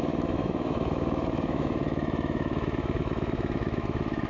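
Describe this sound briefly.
Small motorbike engine running at a steady speed.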